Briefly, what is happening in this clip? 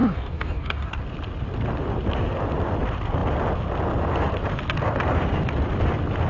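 Wind buffeting the microphone of a helmet camera on a mountain bike descending dirt singletrack, with tyre noise on the dirt and scattered rattling clicks from the bike.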